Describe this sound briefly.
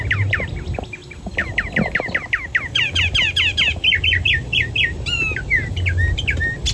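Birds chirping.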